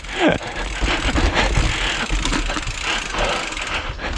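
Fully rigid single-speed mountain bike coasting over rough trail, the rear hub ticking rapidly and the bike rattling, with low wind rumble on the microphone. A short falling squeal sounds about half a second in.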